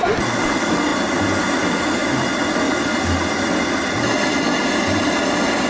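A steady hissing rush that holds at an even level.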